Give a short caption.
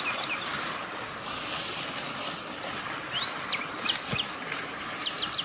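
Steady rushing outdoor background, like running water, with a few brief runs of short high chirps.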